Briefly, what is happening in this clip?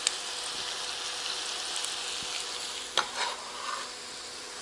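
Ground beef and diced onion sizzling steadily as they brown in a skillet.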